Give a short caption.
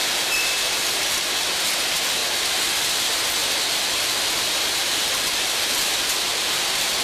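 A steady, even hiss with a faint hum underneath, unchanging and with no rhythm or separate strokes.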